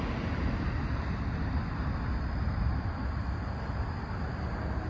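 Steady low rumbling outdoor noise with no distinct events.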